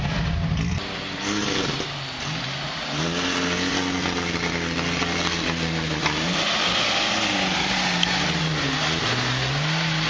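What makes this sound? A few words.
truck engine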